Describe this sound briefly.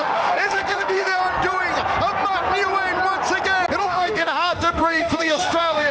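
Arena crowd of many voices yelling and cheering steadily at an MMA fight, with frequent sharp slaps or knocks scattered through.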